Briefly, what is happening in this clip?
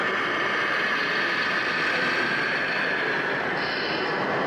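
Scale RC construction machines working: a steady whine of their hydraulic pumps and electric motors over a continuous noisy hall background.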